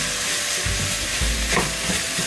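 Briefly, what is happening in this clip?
Wooden spoon stirring soybean paste and chili paste into onion and zucchini frying in perilla oil in a stainless steel pan: a steady sizzle with occasional short knocks and scrapes of the spoon against the pan.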